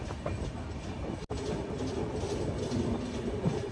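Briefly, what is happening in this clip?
Sachkhand Express passenger coach running on the rails, heard from an open door: a steady rumble with wheels clacking over rail joints.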